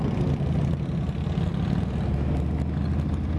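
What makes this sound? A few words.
motorcycle engine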